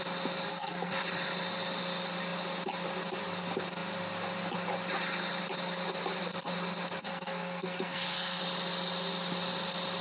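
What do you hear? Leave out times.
Small metal repair tools clicking and tapping irregularly against a phone during a back glass repair, over a steady electrical hum.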